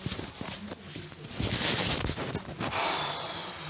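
Bedding and a pillow rustling as a man settles down onto a floor mattress, with small knocks and one sharp knock a little past two seconds in.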